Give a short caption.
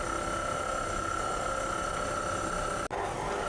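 KitchenAid stand mixer running steadily, its wire whisk beating whipped egg and sugar as egg yolks are poured in, with a constant high whine over the motor.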